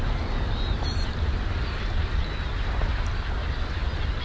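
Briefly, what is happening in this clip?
A large flock of waterbirds calling at once: a dense, steady chatter of many distant calls.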